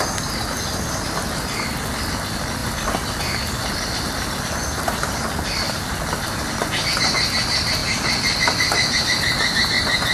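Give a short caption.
Outdoor nature sound of insects and birds calling.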